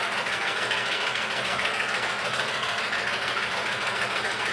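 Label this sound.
motorcycle engine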